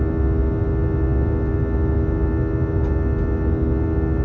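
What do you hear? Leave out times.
Steady cabin drone of an Airbus A320's IAE V2500 engines heard from inside the passenger cabin: a loud low rumble with several steady tones layered over it, unchanging throughout.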